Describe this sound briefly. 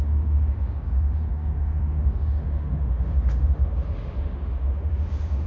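A loud, fluttering low rumble that starts and stops abruptly.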